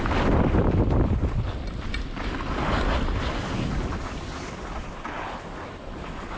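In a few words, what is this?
skis on snow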